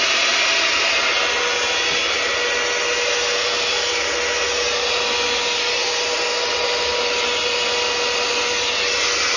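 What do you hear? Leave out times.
Handheld hairdryer running steadily, its air stream blowing wet acrylic paint across a canvas.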